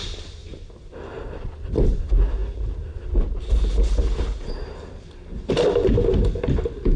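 Irregular dull thumps and rustling from a player moving on foot with gear and a body-mounted camera, with a denser cluster of knocks about five and a half seconds in.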